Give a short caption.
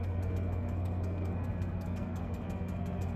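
Train's locomotive engine idling: a steady, loud low hum with a fast, even ticking on top.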